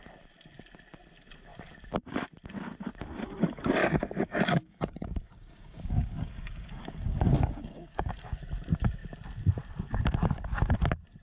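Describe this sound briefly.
Underwater noise picked up by a camera in its housing during a freedive: water rushing and gurgling around the housing in swells, with scattered sharp clicks and knocks.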